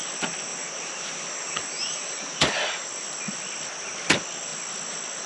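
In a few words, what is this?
hoe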